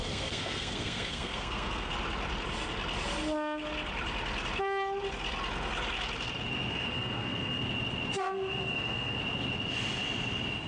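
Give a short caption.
Diesel train horns in a string of short clips. First, the loud rumble of a train running through a tunnel, broken by several brief horn blasts.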